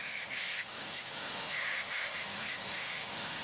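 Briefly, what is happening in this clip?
Belt grinder running with a steady motor hum.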